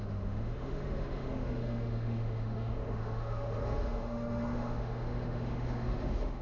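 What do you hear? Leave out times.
Race car engine under racing load.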